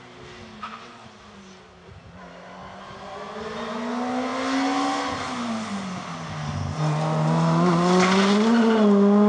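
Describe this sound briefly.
Rally car engines at full throttle on a stage, revving up and dropping back through the gear changes, in three separate passes, one of them a Škoda Fabia rally car.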